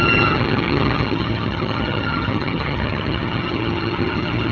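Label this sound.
tractor engine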